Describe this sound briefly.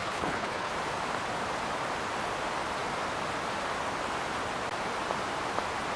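Steady, even hiss with a few faint ticks and no change in level.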